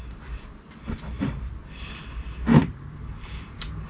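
Soft handling and rustling noises with scattered light clicks, and one louder short knock about three seconds in, over a low steady hum.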